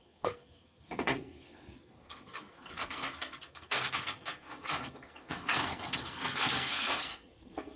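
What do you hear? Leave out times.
Wooden spoon knocking and scraping in an aluminium pot of watery vegetable stew: a few single knocks.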